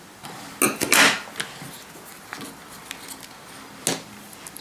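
A few light clicks and taps with a short rustle about a second in: small manicure items being handled at a work table.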